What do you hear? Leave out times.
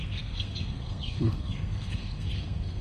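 High, shrill animal chirps.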